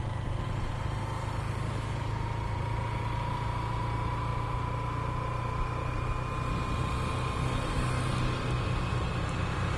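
Honda CB 150F single-cylinder motorcycle engine running steadily at cruising speed, with road and wind noise.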